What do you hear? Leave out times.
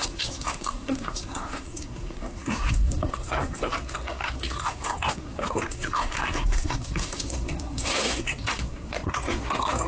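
Close-miked wet chewing and mouth sounds from eating raw ice goby sashimi dressed in sauce: a dense run of short wet clicks.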